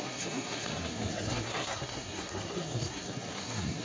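Footsteps of several people walking on a dirt and gravel path: scattered, irregular crunches and scuffs, with faint distant voices beneath.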